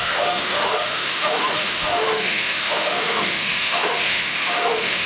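Garden hose spray nozzle jetting water down through the fan grille into an air-conditioner condenser unit: a steady hissing spray. The water is washing dirt out through the coil fins from the inside.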